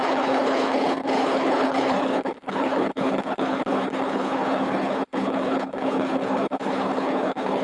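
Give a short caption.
Airliner cabin noise in flight: a steady rushing drone with a low engine hum.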